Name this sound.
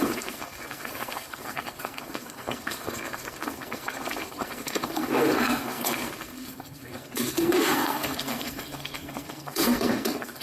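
boiling pot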